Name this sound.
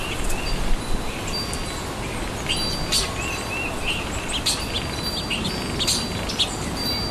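songbird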